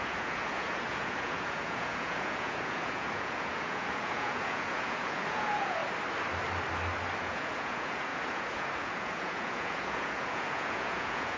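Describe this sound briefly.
Theatre audience applauding, a dense, unbroken clapping that holds steady throughout.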